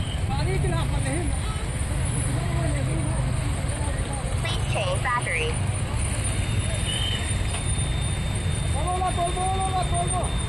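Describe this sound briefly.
Steady low rumble of vehicle engines running (backhoe loaders and motor scooters), with short calls and voices from people now and then.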